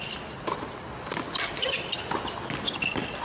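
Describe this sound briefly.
Tennis rally on a hard court: a string of sharp pops as rackets strike the ball in serve and volley exchanges, with a few short shoe squeaks.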